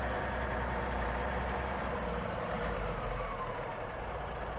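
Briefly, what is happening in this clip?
1986 Freightliner FLC-64T dump truck's Caterpillar 3406 inline-six diesel running, its pitch shifting a few times.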